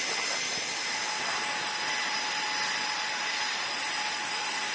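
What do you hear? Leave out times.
Jet aircraft engines running on a carrier flight deck: a loud, steady rush of noise with high whining tones held throughout.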